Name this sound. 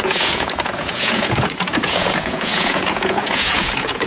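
footsteps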